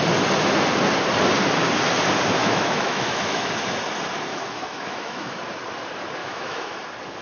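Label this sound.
ocean waves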